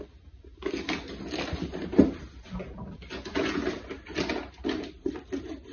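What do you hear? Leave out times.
Irregular rustling and crinkling, like packaging being handled, mixed with small handling knocks and scrapes on a workbench.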